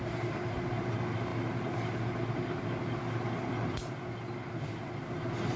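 Steady low background hum, with one sharp click about three and a half seconds in.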